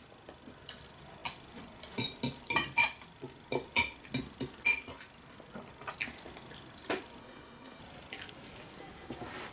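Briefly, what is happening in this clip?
Metal fork clinking and scraping against a glass bowl while grated carrot salad is scooped and stirred. The sharp, ringing clinks come in clusters.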